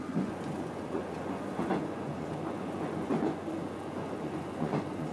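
Express train running on jointed track: a steady rumble with a wheel clack over a rail joint about every second and a half.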